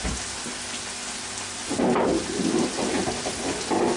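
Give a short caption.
Chopped onion, peppers and tomato sizzling steadily in a frying pan as a sofrito cooks over a gas flame. A few scattered knocks and clicks sound over the sizzle.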